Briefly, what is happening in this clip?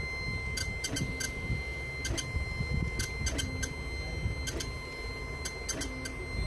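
Dot-matrix printer printing through gold foil for gold embossing.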